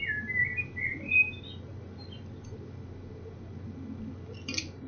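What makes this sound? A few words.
bird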